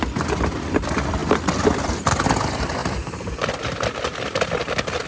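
Turbocharged car engine revved hard in a backfire display, its exhaust letting off rapid, irregular pops and bangs over the engine's rumble. It is run so hard that the turbo and exhaust exit glow red.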